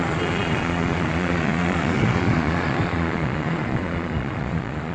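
Road traffic: a car and a light truck pass close by, their engine and tyre noise easing off a little over the last couple of seconds.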